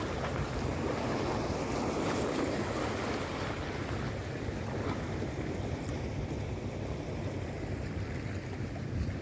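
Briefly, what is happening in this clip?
Small waves washing in and out over a rocky shoreline.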